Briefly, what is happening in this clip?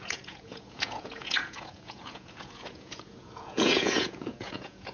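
Eating sounds: a person chewing mouthfuls of ketupat sayur.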